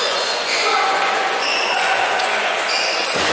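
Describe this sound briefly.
Busy table tennis hall: celluloid-plastic balls clicking off bats and tables at many tables at once, with short high squeaks and a steady murmur of voices ringing in the large room.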